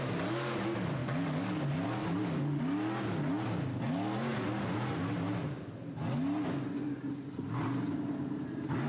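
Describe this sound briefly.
Rock bouncer race buggy engines revving hard, the pitch swinging up and down again and again.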